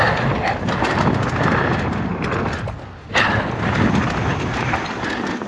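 Polygon Siskiu N9 mountain bike riding down a dirt flow trail: tyres rolling and the bike rattling and clicking over the ground, with wind rushing on the microphone. The noise dips briefly about two and a half seconds in and comes back with a sharp knock.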